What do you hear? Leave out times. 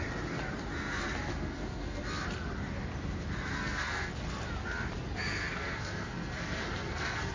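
Several crows cawing over and over, their short calls overlapping.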